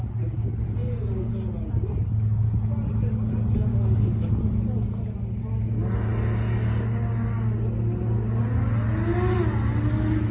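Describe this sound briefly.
A steady, unchanging engine hum.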